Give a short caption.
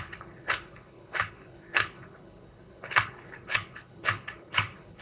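Chef's knife slicing a green bell pepper into strips on a plastic cutting board.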